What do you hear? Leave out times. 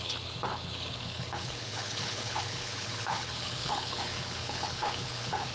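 Peppers, leeks, garlic and ginger sizzling in hot oil with spicy bean paste and fermented black bean paste in a nonstick wok.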